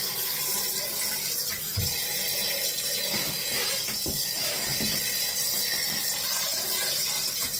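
Kitchen faucet running a steady stream of water into a pot of chitterlings to cover them before cooking, with a single short knock a little over one and a half seconds in.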